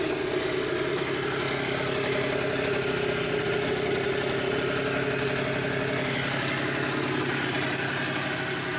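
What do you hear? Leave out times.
Aprilia SR50R scooter's 50cc two-stroke single-cylinder engine running at a steady idle. It dips slightly.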